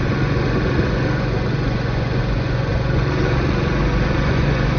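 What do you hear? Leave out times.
Motorcycle engine running while riding, a steady drone.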